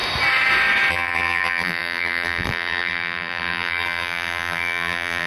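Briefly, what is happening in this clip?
HO-scale model diesel locomotive's sound decoder playing through its small onboard speaker.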